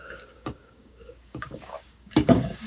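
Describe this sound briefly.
Chewing of spaghetti, with metal forks and spoons clicking and scraping against plastic bowls at irregular intervals.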